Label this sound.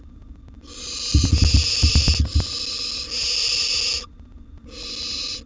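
barn owl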